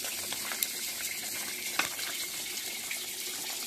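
Chicken stew simmering in a metal pan over a wood fire: a steady bubbling hiss, with a couple of light clicks about one and two seconds in.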